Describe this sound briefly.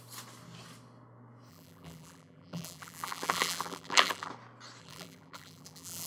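Large paper poster sheets being handled and turned over: rustling and sliding in scattered bursts with a few sharp taps.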